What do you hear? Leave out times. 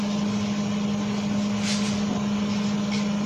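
A steady low hum.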